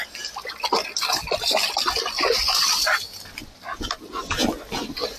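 English springer spaniel in a shallow stream, splashing and drinking, then scrambling out onto the bank. There is one sharp knock about three and a half seconds in.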